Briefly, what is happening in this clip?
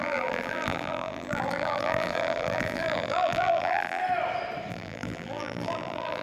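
Echoing gym sounds of a basketball game: a basketball bouncing on the hardwood court amid indistinct shouting and chatter from players, coaches and spectators.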